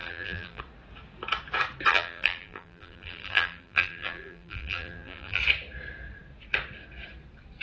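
Crab shell clicking and cracking as meat is scraped and picked out of the top shell with a piece of crab leg: an irregular string of short, sharp clicks.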